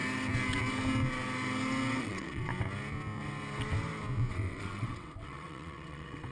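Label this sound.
snowmobile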